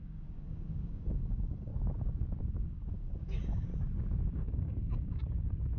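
Wind buffeting a camera microphone during parasail flight: a steady low rumble, with a brief higher-pitched sound about three and a half seconds in.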